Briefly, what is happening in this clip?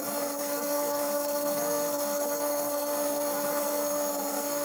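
Small electric motor of a 1960s Tyco MU2 model-train power truck running on test power after servicing, a steady hum that creeps slightly up in pitch.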